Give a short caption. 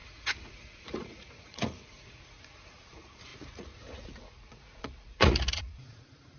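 Honda Fit's driver door being opened, with a few sharp clicks of the handle and latch.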